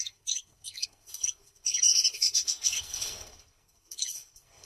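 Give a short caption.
A pair of budgerigars chirping and chattering in short, high notes while moving about in a wooden nest box.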